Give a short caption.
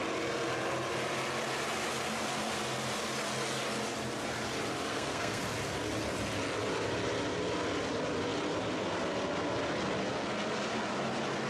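A pack of factory stock dirt-track race cars racing, their engines running together in a steady loud drone whose pitch rises and falls as the cars pass.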